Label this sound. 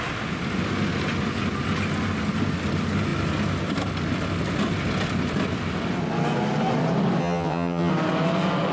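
car engine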